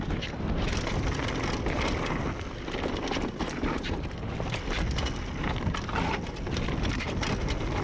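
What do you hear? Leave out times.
Mountain bike riding fast down a rough dirt and rock trail: tyres crunching over stones and roots, with a constant clatter of knocks and rattles from the bike over the bumps.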